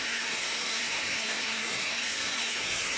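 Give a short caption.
Hydraulic paper baler's electric motor and pump running steadily, a constant whirring with a low steady hum.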